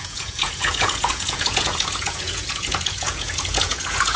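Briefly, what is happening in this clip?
Water dripping and splashing in a sink as a rabbit is washed by hand: small irregular splashes and drips.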